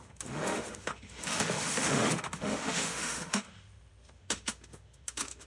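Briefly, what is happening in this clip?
Metal tools and bike parts clinking, clanking and scraping against each other and the metal tool box as hands rummage through it. The sound is mostly many separate sharp clinks.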